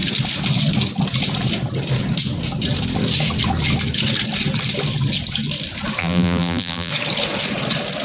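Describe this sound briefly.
Kitchen tap water running and splashing into a stainless steel sink as dishes and utensils are rinsed under the stream.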